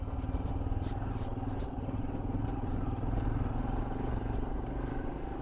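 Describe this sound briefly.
Motorcycle engine running steadily at low speed while riding a rough dirt track, with wind noise on the microphone and a few light knocks.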